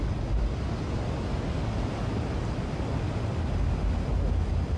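Steady wash of sea surf with wind rumbling on the microphone.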